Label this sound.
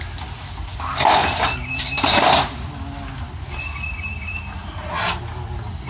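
dog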